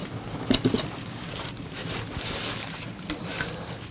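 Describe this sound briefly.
Hatchet chopping and shaving the edge of a wooden board.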